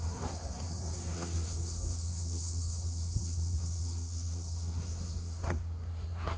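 Steady high insect chorus trilling over a steady low hum, with two short knocks about six seconds in.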